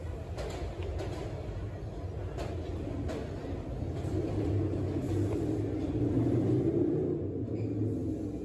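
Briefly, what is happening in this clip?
New York City subway train running past an elevated station platform.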